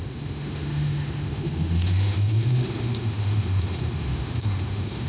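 Flour-coated raw potato sticks frying in hot oil in a wok: a steady sizzle with a few sharp crackles. Underneath runs a low rumble that grows louder about one and a half seconds in.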